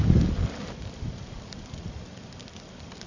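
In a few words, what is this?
fire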